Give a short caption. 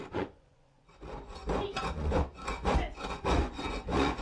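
Long-handled floor scraper scraping caked cat waste and debris off a bare floor, in long runs of strokes with brief pauses between them.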